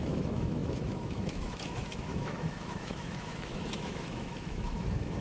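Ride in a moving vehicle on a rough road: a steady low rumble with scattered knocks and rattles.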